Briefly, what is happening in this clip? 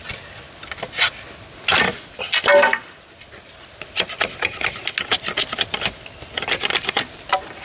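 Bamboo and wood knocking and scraping under hand work: irregular runs of sharp taps and clicks, with a few louder knocks between them.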